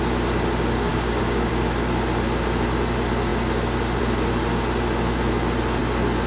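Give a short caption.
Steady background hum and hiss with a low mains-like drone, unchanging throughout, with no other sound on top.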